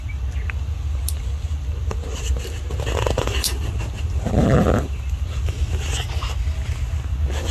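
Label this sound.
baby monkey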